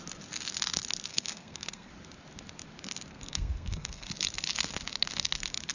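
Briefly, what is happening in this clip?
Cherry tomatoes sizzling and spitting in hot oil in a small frying pan.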